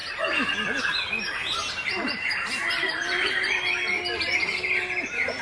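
Several caged white-rumped shamas (murai batu) singing at once at a songbird contest: a dense, unbroken mix of chirps, trills and whistles, with a low held tone about halfway through.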